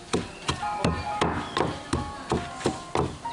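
Wooden pestle pounding in a wooden mortar, an even knock about three times a second, crushing garlic for a curry paste.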